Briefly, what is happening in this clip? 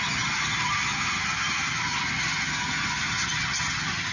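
Riding lawn mower's engine running steadily under load as it cuts dry grass, driving past close by.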